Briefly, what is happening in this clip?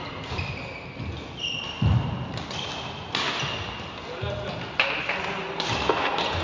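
Badminton play: sharp racket hits on the shuttlecock, shoe squeaks and footfalls of the players on the court mat, with background voices.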